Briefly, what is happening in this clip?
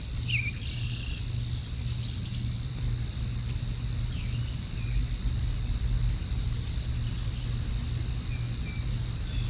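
Bald eagles squeeing: several short runs of quick, high squealing notes, over a steady hum and insect drone.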